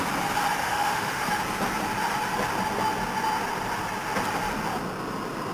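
Car driving at road speed, heard from inside the cabin: a steady rush of tyre and road noise with the engine underneath. The higher hiss drops away suddenly near the end.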